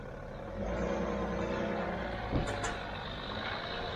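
An SUV's engine running as it drives slowly past towing a boat trailer, building up and then holding steady, with a sharp knock about two and a half seconds in.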